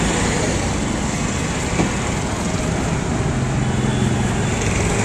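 Steady street traffic noise of passing vehicles and engines, with a single sharp tap about two seconds in.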